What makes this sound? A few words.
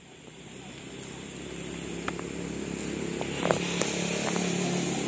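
vehicle engine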